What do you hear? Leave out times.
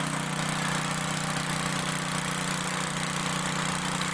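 Single-cylinder four-stroke Briggs and Stratton engine, the warmed-up riding-mower type, running steadily on a water-brake dynamometer under a light load of about 1 pound.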